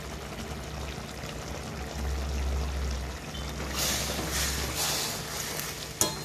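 Chicken curry base simmering and sizzling in oil in a steel kadai. From about halfway, a slotted spoon stirs and scrapes through the pieces, with one sharp knock of the spoon on the pan near the end.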